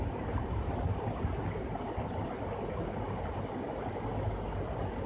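Small waterfall spilling over rock ledges into a pool: a steady, even rush of running water.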